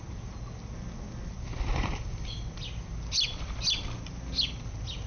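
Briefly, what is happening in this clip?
Small songbirds chirping off camera.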